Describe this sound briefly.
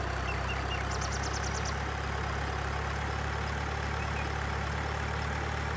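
A heavy truck engine idling steadily.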